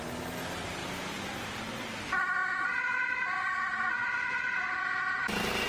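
An ambulance siren sounds from about two seconds in, alternating between two pitches, after a stretch of outdoor noise. It cuts off abruptly near the end, giving way to the steady beat of a helicopter's rotor.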